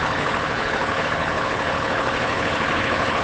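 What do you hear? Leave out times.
Engine of a small wooden passenger boat running steadily with a low hum.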